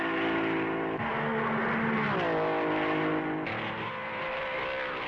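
1950s Grand Prix racing car engines running hard at high revs, a steady note whose pitch drops about a second in and slides down again around two and a half seconds in.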